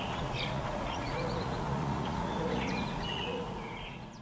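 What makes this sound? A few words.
bird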